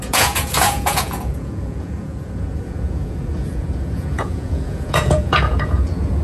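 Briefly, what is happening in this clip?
Cheap ceiling fan running and shaking itself apart: a steady motor hum broken by repeated sharp cracks and clatters as its blades and parts break away.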